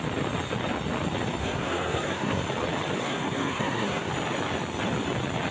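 Band sawmill running, its blade cutting lengthwise through a red meranti log as it is fed in, a steady dense mechanical noise.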